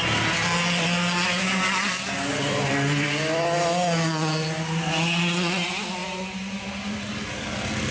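Several go-kart engines running as karts pass one after another through a corner, their pitch rising and falling as they come through.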